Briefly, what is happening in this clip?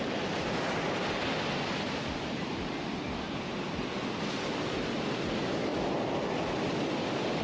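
Heavy monsoon surf breaking on a sandy beach: a continuous rushing wash that rises and falls as the waves come in. Wind gusts rumble on the microphone underneath.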